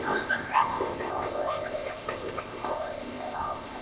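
A dog whining and yipping in short, rising and falling calls, with one longer held whine a little over a second in, over the murmur of people's voices.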